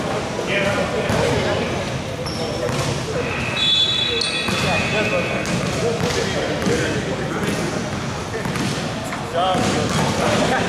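Players and bench voices chattering in a large indoor sports hall, with a basketball bouncing on the court. A brief high squeak, like a shoe on the court floor, comes about three and a half seconds in.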